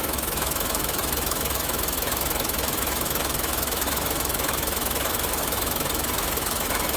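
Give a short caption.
Diesel local railcar with its engine running steadily: a constant drone with a deep, low rumble and no change in pace.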